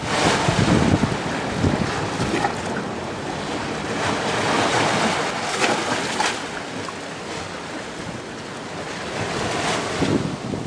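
Ocean surf breaking on coastal rocks and washing through a rocky gap, a steady hiss of white water that swells louder with each wave, three times over.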